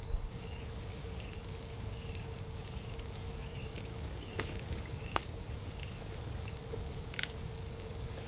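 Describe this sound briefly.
Wood campfire burning, with scattered sharp crackles and pops and two longer, louder rushing swells.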